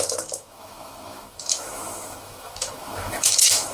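A handful of six-sided dice shaken in cupped hands and rolled onto a gaming mat: mostly faint, with a short clatter of the dice about three and a half seconds in.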